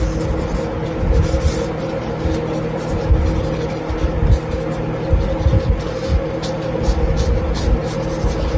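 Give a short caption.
Pencil sketching on sketchbook paper: short, irregular scratching strokes as lines are laid down, faint, over a low steady hum.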